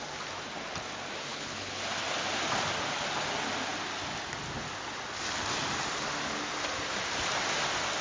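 Small Black Sea waves washing onto a sandy beach, the surf swelling about two and a half seconds in and again about five and a half seconds in, with some wind on the microphone.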